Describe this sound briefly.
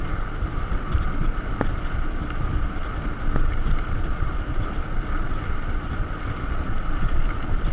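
Mountain bike rolling along a paved road, heard from a camera on the bike: a steady rush of wind and tyre rumble.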